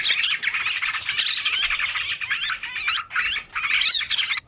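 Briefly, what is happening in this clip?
Yellow-vented bulbuls chattering busily in a bird-lure recording: many overlapping bubbly calls in a dense, unbroken stream.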